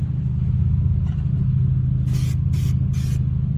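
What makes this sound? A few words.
spray paint can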